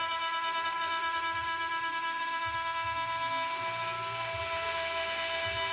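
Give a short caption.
CNC milling spindle cutting a metal block: a steady high whine made of several held tones over a hiss, with soft irregular low thuds as the cutter bites.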